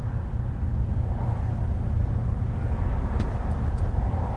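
Heavy truck's diesel engine running at low revs, heard inside the cab as a steady low hum while crawling in a traffic queue. Two short clicks come about three and a half seconds in.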